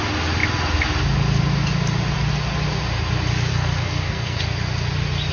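A steady low mechanical hum, like a motor running nearby, that swells up about half a second in and holds on.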